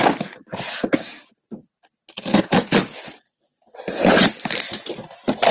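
A taped cardboard box being opened by hand: packing tape ripping and cardboard flaps scraping in a series of short rasps, busiest in the second half.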